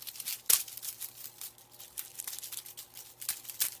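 A cat at play making irregular light clicks, taps and rustles, with a few sharper knocks about a second in and again near the end.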